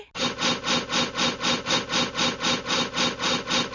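A wooden fire-drill stick spun rapidly against wood to start a fire: an even, rhythmic rubbing of about five strokes a second that begins just after a short laugh.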